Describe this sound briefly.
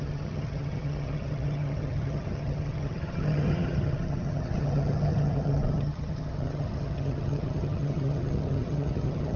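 Motor vehicle engines and traffic rumbling, swelling in waves as vehicles pass.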